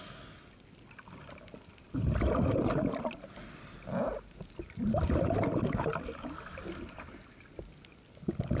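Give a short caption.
Scuba breathing heard underwater.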